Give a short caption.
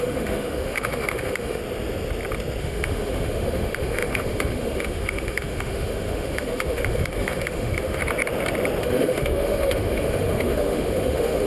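Longboard wheels rolling fast down asphalt, mixed with wind buffeting a pole-mounted camera's microphone.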